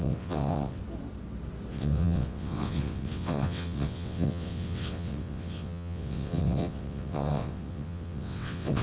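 A small French Bulldog making short nasal snorts and snuffles, about nine of them at irregular intervals, some close together in pairs.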